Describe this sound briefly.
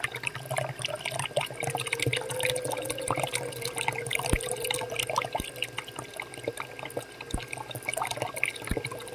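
A stream of water from a mini DIY water pump's outlet pipe splashes steadily into a shallow pool of muddy water.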